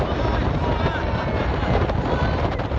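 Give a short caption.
Wind buffeting the microphone in a steady rush, with indistinct voices of people on deck underneath.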